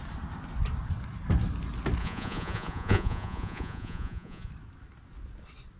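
Footfalls and knocks as someone climbs down the companionway steps into a small sailboat cabin, the loudest a single sharp thump about three seconds in. Light rustling goes with the first few seconds, and it turns quieter after about five seconds.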